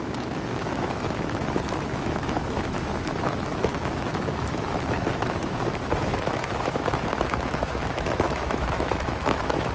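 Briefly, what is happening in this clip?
Steady heavy rain falling on a tarp shelter: a constant hiss of rain with many separate drop hits.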